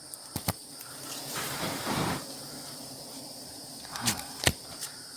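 Branches and leaves rustling with a few sharp knocks as someone shifts about in a tree, over a steady high-pitched insect chorus.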